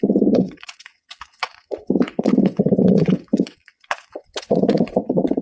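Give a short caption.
Croakers calling underwater, heard through a hydrophone.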